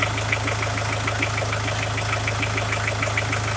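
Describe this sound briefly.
2005 Mercedes-Benz Vito's 2.1-litre four-cylinder turbo diesel idling steadily, with a fast, even diesel clatter.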